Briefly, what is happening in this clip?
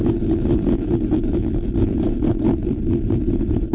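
Fingers rubbing and scratching fast on a Blue Yeti microphone's grille, heard right at the capsule as a loud, dense, rough rumble.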